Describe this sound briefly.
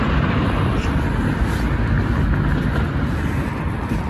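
A car passing by.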